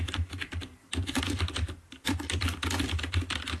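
Typing on a computer keyboard: a fast run of keystrokes, broken by short pauses about one and two seconds in.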